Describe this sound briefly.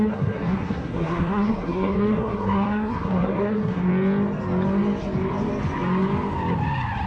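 Sports car doing donuts: its engine held at high revs with the pitch wavering up and down as the throttle is worked, over continuous tyre squeal from the spinning rear wheels.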